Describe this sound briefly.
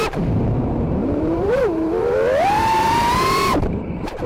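FPV racing quadcopter's Dragonfly Hurricane 2207 2500KV brushless motors whining, their pitch following the throttle.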